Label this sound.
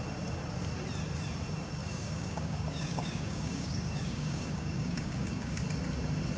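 vehicle engine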